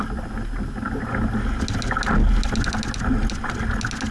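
Water sloshing and splashing against a kayak, with wind on the microphone and a louder splash about two seconds in. A quick run of sharp clicks sounds through the middle.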